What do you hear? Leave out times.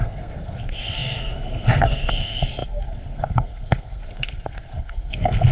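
A scuba diver breathing underwater through a regulator.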